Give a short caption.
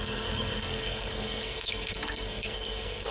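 Raw eggs being cracked and emptied into a steel bowl of spiced water: small shell taps and soft liquid drips and squelches.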